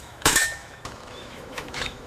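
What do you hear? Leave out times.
Tokyo Marui Glock 17 Gen4 gas blowback airsoft pistol firing, each shot a sharp crack with the slide cycling.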